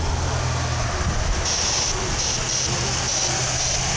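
Pickup truck driving past on the road, its engine hum and tyre noise building, with short repeated bursts of hiss.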